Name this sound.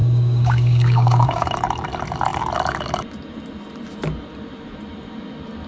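pouring water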